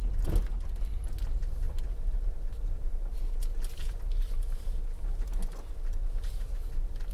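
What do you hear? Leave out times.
Steady low rumble of a vehicle driving along a rough road.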